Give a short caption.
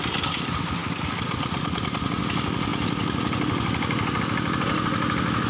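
Single-cylinder diesel engine of a single-axle farm tractor running steadily under load as it hauls a loaded trailer through water, with splashing water around it.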